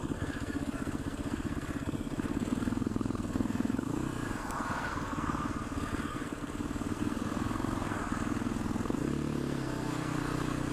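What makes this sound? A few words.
off-road engine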